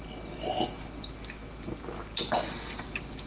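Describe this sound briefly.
People sipping and swallowing from plastic bottles of protein water, with small mouth sounds and a few sharp clicks.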